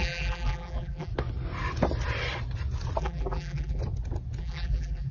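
Photobook pages being flipped quickly by hand: soft paper rustling with many light ticks of pages slapping past.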